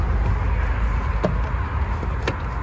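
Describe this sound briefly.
Plastic air intake duct being handled and fitted onto the throttle body, and its clamp worked with a screwdriver: scattered sharp clicks and knocks of plastic and metal over a low handling rumble.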